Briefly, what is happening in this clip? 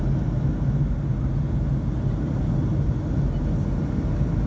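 Jet airliner cabin noise heard from a window seat on descent: the engines and rushing air make a steady, even, low noise with a faint hum underneath.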